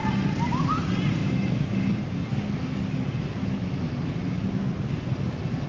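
Steady low drone of an engine running, with a short rising squeak about a second in.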